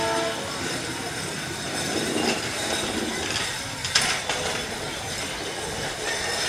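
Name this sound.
diesel locomotive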